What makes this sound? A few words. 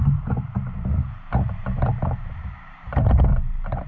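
motorcycle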